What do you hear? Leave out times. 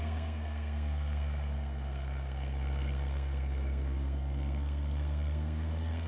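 Engine of a homemade Vietnamese hauling truck (xe độ) running steadily under load as it climbs a slippery mud slope: a deep, continuous engine note that swells and eases slightly.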